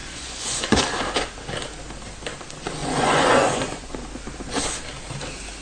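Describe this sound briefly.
Pencil drawing lines on a cardboard cereal box: faint scratching strokes.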